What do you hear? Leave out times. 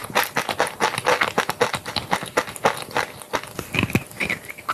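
Close-miked crunching and chewing of chalk coated in clay paste and chocolate pieces: dense crackling crunches in runs, with short pauses between bites.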